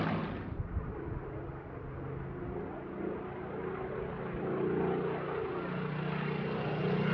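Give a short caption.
Supermarine Spitfire Mk.XVIIIe's Rolls-Royce Griffon V12 engine and propeller on low passes.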